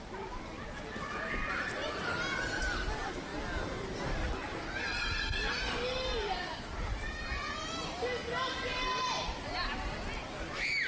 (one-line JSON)
{"title": "Jardin du Luxembourg", "date": "2010-07-29 17:15:00", "description": "Terrain de jeux, playground", "latitude": "48.85", "longitude": "2.33", "altitude": "45", "timezone": "Europe/Paris"}